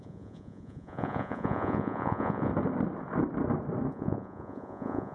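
A peal of thunder breaks suddenly about half a second in. It rumbles and crackles for about three seconds, then dies away.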